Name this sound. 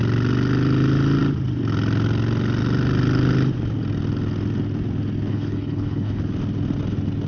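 motorcycle engine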